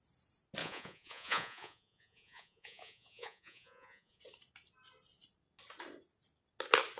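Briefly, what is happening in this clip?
Small hollow plastic toy furniture being handled and set down on a table: light clicks, knocks and rattles.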